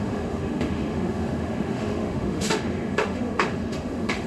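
Metal spatula stirring onions in a large pan, knocking sharply against the pan about four times in the second half, over a steady low background rumble.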